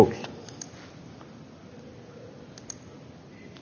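A man's voice ends a word at the start, then quiet room tone with a few faint clicks, a quick pair about three seconds in, as presentation slides are advanced.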